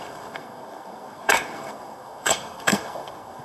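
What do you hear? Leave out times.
A small axe chopping a point onto a silver birch stake held against a log. There are nine sharp wooden chops.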